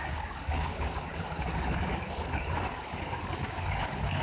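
Water spilling over the stepped stone basins of a fountain, a steady wash, with wind buffeting the microphone in a low rumble that swells about a second in and again near the end.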